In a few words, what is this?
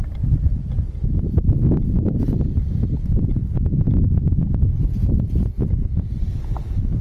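wind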